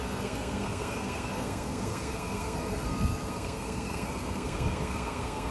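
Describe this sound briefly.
Twin jet engines of a Boeing 757 running on the ground: a steady rush with a faint whine.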